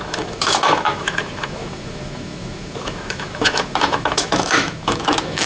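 Plastic clicks and rattles of a washing machine's control-board wiring connectors and loom being handled: a few sharp clicks about half a second in, then a busier run of clicking in the second half.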